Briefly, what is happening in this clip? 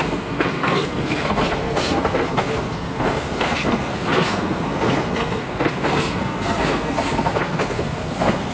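Passenger train coaches rolling past on the adjacent track, their wheels clattering over the rail joints in a continuous run of clicks and knocks over a steady rumble.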